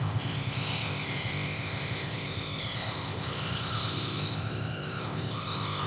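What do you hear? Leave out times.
Happymodel Mobula8 micro FPV quadcopter's 1103 11000 kV brushless motors whining in flight, the pitch rising and falling again and again with throttle changes, over a steady low hum.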